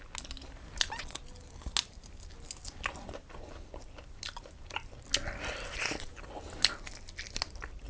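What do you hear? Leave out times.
Close-miked eating sounds: biting and chewing chicken wing meat off the bone by hand, with many irregular sharp smacks and clicks of lips and teeth and a few longer, hissier mouth sounds.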